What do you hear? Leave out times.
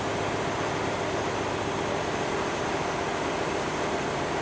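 Fire engine's engine and water pump running steadily, a constant loud drone with hiss, while its hose sprays water.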